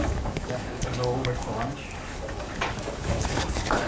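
Indistinct, quiet talk and murmuring voices in a lecture room, with low room hum.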